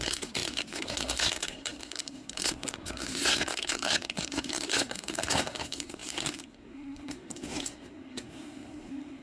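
Foil trading-card pack torn open and its wrapper crinkled: dense crackling for about six and a half seconds, then only a few faint clicks.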